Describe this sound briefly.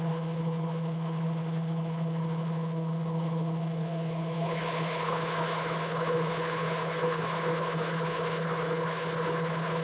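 Homemade Tesla turbine spinning near 9,700–9,800 rpm on 15 psi of compressed air.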